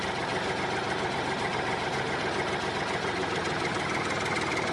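A loud, steady engine sound, as of a vehicle idling, running unbroken without change.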